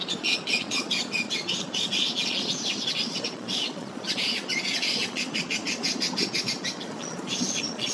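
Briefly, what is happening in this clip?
Swiftlets chirping.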